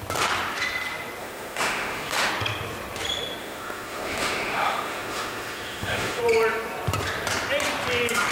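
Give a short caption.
Badminton rally.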